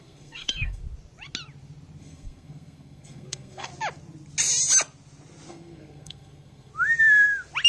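Indian ringneck parakeet calling: a run of short, quick chirps, a brief harsh noise about halfway through, then from near the end a string of loud arched squawks.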